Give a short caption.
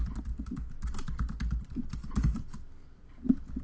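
Typing on a computer keyboard.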